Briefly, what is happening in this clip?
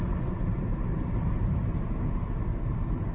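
Steady low rumble of a car driving along a paved road, heard from inside the cabin: engine and tyre noise at an even cruising pace.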